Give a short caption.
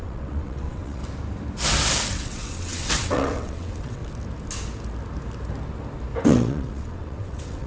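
Kitchen-knife handling sounds: a large knife knocking and cutting on a wooden cutting board, and a plastic bag rustling as fruit is handled. These come as a few scattered knocks and rustles over a low steady background hum.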